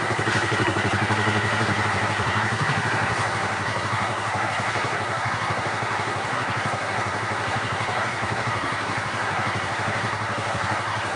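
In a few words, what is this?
motorcycle engine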